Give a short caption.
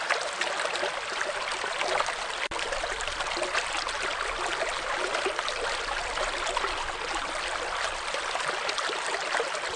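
Shallow stream running over and around rocks: a steady, even rush of water.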